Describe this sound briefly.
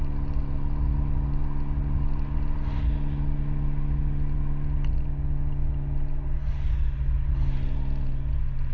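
A remapped Vauxhall Z20LET 2.0 turbo four-cylinder engine and exhaust running steadily as the van cruises, under heavy wind and road rumble on the outside-mounted camera.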